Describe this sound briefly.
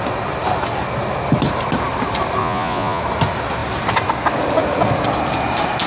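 Chickens' beaks pecking kale scraps off a wooden boardwalk.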